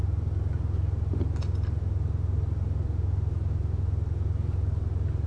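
Steady low hum with faint handling clicks about a second in.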